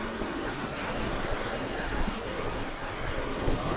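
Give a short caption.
Ocean surf.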